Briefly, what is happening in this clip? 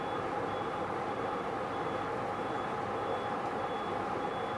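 Bristol VR double-decker bus running steadily, heard from inside the passenger saloon: a steady drone with a constant mechanical whine.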